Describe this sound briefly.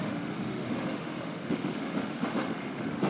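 Inside a Midosuji Line subway car under way: a steady low rumble from wheels and motors, with irregular clacks as the wheels pass over rail joints.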